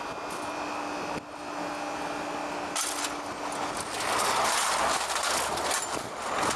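Automatic level-crossing barrier booms rising, the drive mechanism giving a steady hum with a sharp clunk about three seconds in. In the second half a car drives over the crossing, and its tyre and engine noise swells.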